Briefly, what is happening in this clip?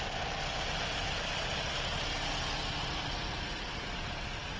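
Toyota Camry 2.5-litre four-cylinder engine idling steadily under the open hood.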